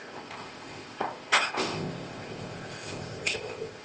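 Glass decanter and tumbler being handled: a few knocks and clinks, the loudest about one and a half seconds in, and a short ringing glass clink near the end.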